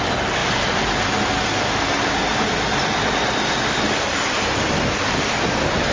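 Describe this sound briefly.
River ferry's engine running with water rushing and churning along the hull as the boat comes alongside a pier, a steady loud noise with a low hum underneath.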